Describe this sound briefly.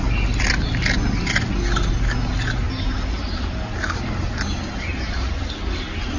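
A puppy crunching a hard biscuit.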